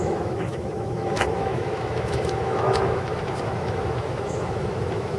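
Gulfstream-built U.S. Air Force C-20 twin jet passing low overhead on approach: a steady rush of jet engine noise with a high whistle that fades about one and a half seconds in. A few sharp clicks sound through it.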